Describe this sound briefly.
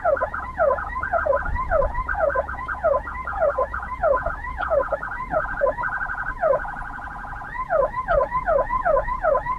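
Ambulance siren on a fast yelp.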